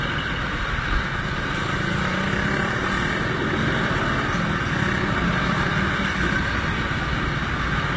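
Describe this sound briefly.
Steady traffic noise heard from a moving Yamaha NMAX 155 scooter: its engine, the road and the nearby trucks and cars blended together.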